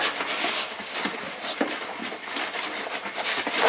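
Nylon fabric of a 5.11 Rush 72 backpack rustling and scraping as hands work at its top, with scattered small clicks.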